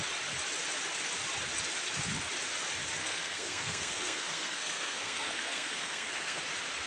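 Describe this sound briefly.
Heavy rain: a steady, even hiss of a downpour on the ground and road.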